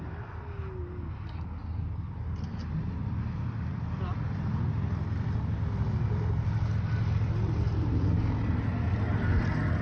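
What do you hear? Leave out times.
Low rumble of a car driving slowly, heard from inside the cabin.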